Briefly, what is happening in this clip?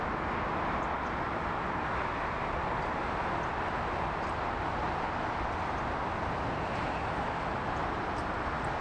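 Boeing 777-300ER's GE90 turbofan engines running at taxi thrust as the jet rolls along the taxiway, a steady rushing noise.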